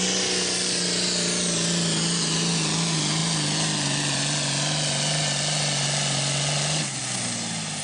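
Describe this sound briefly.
Diesel pulling tractor at full throttle hauling a weight-transfer sled.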